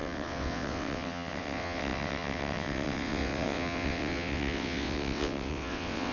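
Wind buffeting the microphone over the steady wash of small waves breaking on a sandy beach, with a light click about five seconds in.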